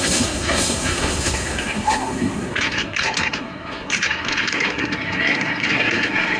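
Plastic toy trains being pushed by hand along plastic track, with irregular clicks and rattles, thickest about two and a half seconds in.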